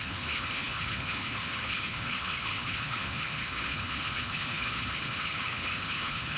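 Steady hiss with a low rumble underneath.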